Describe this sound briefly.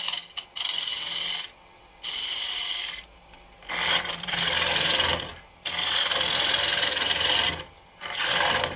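Bowl gouge cutting into a wooden bowl turning on an electric lathe, hollowing out the inside: a loud rasping hiss of shavings being peeled off.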